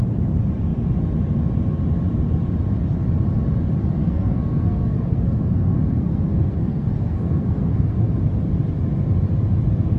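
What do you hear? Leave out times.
Jet airliner cabin noise on final approach, heard from a window seat by the engine: a steady low rumble of engines and rushing air with a faint steady high tone.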